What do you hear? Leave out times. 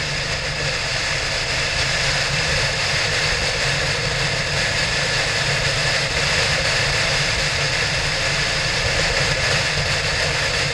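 Onboard sound of a motorcycle on the move, picked up by a camera mounted on the bike: a steady engine drone under a constant hiss of wind and road noise.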